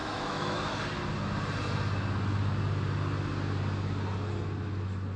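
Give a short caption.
A motor vehicle going by on the street outside.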